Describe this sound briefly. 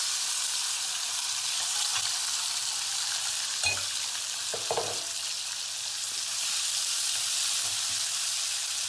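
Raw mutton pieces hitting hot oil in a metal karahi.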